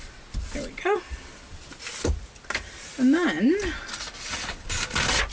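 Hands handling paper on a table: a sharp tap near the middle and a short, loud rustle of paper being slid across the surface just before the end. In between come a person's brief wordless hums.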